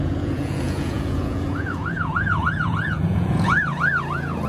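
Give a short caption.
Off-road race trucks' engines running loud as they pass and pull away.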